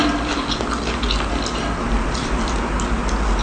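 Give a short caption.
A person chewing and eating soft food (meatloaf, mashed potatoes and steamed vegetables) close to the microphone, with small mouth sounds and scattered short clicks over a low steady hum.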